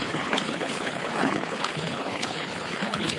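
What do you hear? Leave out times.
Steady rain from a thunderstorm, with many sharp drop impacts over an even hiss.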